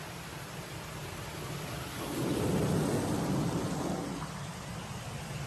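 Steady rush and spatter of flowing water in a lazy river, with water dripping from a rock overhang; it swells louder for about two seconds starting a little past two seconds in.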